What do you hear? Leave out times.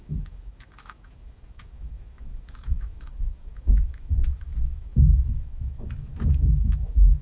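3x3 Rubik's cube being turned layer by layer: quick plastic clicks and clacks as the layers rotate.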